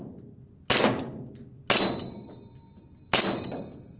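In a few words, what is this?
airsoft pistol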